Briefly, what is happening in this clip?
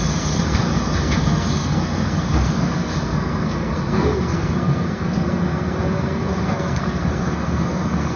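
Solaris Urbino 12 city bus under way, heard from inside the passenger cabin: steady engine and road noise.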